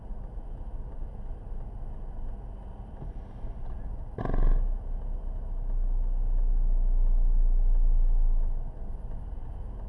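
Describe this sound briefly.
Low, steady rumble of a car idling in a queue, heard from inside the cabin through a dashcam.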